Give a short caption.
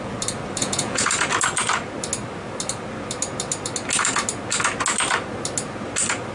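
Computer keyboard keys clicking in short, irregular bursts, with a few single clicks between them.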